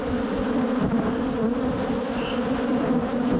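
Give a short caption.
Swarm of honeybees from an opened hive flying close around the microphone, a loud, steady buzzing hum.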